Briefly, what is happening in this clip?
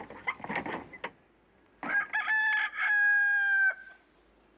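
Rooster crowing.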